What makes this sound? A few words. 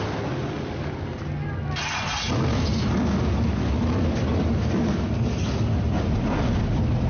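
race car engine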